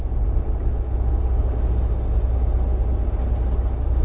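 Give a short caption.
Road noise inside the cab of a Volvo 780 semi truck driving at highway speed over rough, patched concrete interstate: a loud, steady low rumble with the bumping and rattling of the rough pavement.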